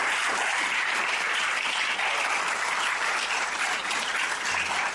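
Audience applauding, a dense clapping of many hands that thins a little toward the end, with single claps standing out.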